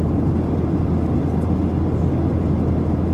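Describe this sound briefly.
Steady low cabin rumble of a Boeing 737-800 in flight, heard from a seat over the wing: its two CFM56-7B engines and the rushing airflow, with a constant deep drone underneath.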